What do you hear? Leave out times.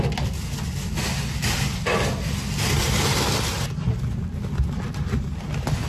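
Tissue paper rustling and crinkling as it is handled and stuffed into a gift bag, in several bursts.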